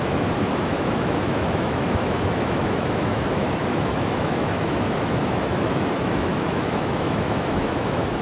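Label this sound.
stream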